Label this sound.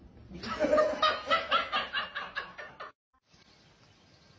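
cat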